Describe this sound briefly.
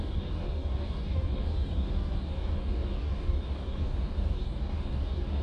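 Steady flight-deck noise of an Airbus A320 in flight: a constant low rumble of airflow and engines, with faint steady tones above it.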